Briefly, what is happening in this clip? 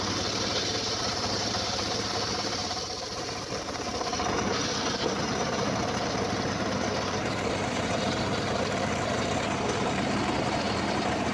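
Homemade engine-driven circular saw running steadily while its blade rips a teak log lengthwise.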